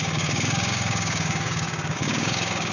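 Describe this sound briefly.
Moto Guzzi Falcone 500's single-cylinder four-stroke engine idling with an even, steady beat.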